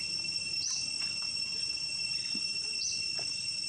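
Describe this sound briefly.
Forest insect chorus: a steady, high, ringing drone at a couple of pitches.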